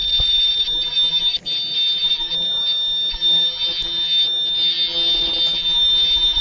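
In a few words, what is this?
mask machine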